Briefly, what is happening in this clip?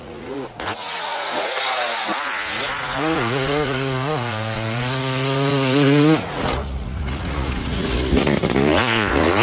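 Honda CR500 two-stroke single-cylinder dirt bike engines revving hard and accelerating, the pitch climbing and dropping with each gear change. The sound breaks off abruptly several times as one clip cuts to the next.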